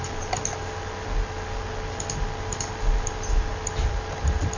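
Scattered light clicks of a computer mouse and keyboard, a few single clicks spread unevenly over several seconds, over a faint steady electrical hum.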